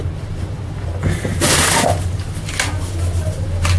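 Handling noises from a stacked wooden spice-jar tower being fitted into place: a short rustle about one and a half seconds in, then a few light clicks and knocks.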